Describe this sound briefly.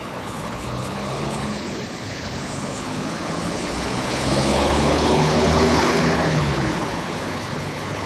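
Road traffic: two cars drive past one after the other.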